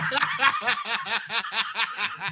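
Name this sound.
laughter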